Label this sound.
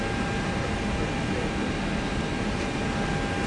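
airliner cockpit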